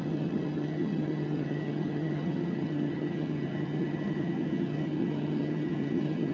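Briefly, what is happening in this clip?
Boeing 747-400's General Electric CF6-80C2 turbofan engines running steadily, heard inside the upper-deck cabin as a loud, even rush with a low hum and a thin steady high whine.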